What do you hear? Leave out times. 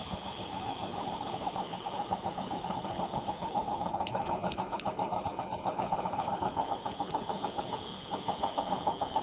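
Heavy diesel engine of construction machinery running steadily, with a fast, even pulse.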